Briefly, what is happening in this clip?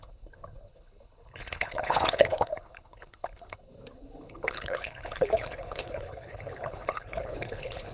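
Sea water sloshing, gurgling and rushing around a camera held at the surface as it dips in and out of the water.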